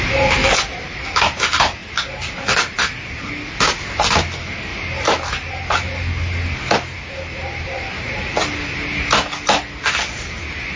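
A hand-held paper dragon puppet's jaws clacking shut again and again: a string of sharp clicks at irregular intervals, some in quick pairs.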